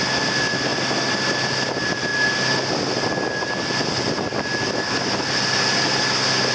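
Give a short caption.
Motorboat engine running steadily at speed, with a steady high whine over the rush of the churning wake.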